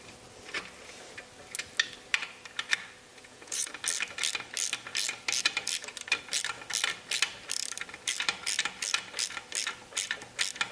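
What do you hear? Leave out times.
Socket ratchet clicking as it runs a timing chain guide rail bolt into the engine case.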